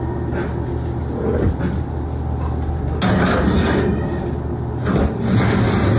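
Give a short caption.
Oven door opened and the wire oven rack slid out under a pan of baked ham.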